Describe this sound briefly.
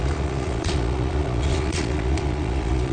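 White plastic parts of a fan humidifier clicking and knocking as they are handled.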